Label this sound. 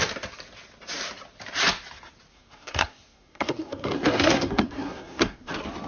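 mechanical clatter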